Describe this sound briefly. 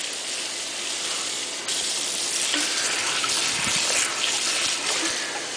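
Kitchen faucet running a steady stream of water into a stainless steel sink as a bowl is rinsed under it.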